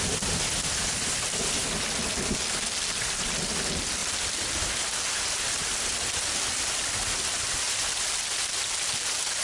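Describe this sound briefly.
Thunderstorm.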